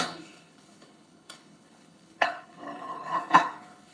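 Microwave door popping open with one sharp click, then a ceramic mug knocking and clinking against the turntable inside as it is lifted out, loudest about three and a half seconds in.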